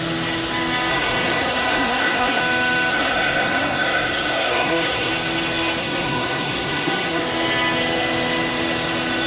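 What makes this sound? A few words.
CNC machine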